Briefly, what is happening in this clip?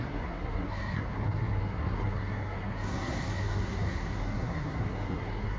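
Steady rumble and hum of an idling train engine at a railway station, with a faint high whine.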